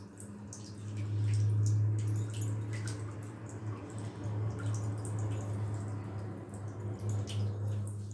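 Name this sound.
crumbs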